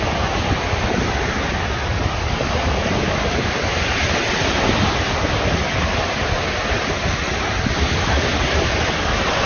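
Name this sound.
sea waves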